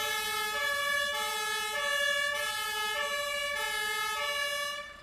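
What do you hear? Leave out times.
German fire engine two-tone siren (Martinshorn) sounding its alternating high-low call.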